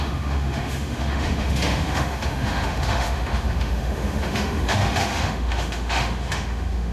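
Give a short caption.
Hydraulic excavator's diesel engine running steadily under load as it swings and digs in a muddy trench, with scattered clanks and scrapes.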